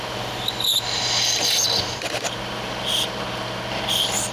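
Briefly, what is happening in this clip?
Benchtop drill press motor running steadily while its bit drills through a cleaver's handle scales, with short scraping bursts as the bit cuts.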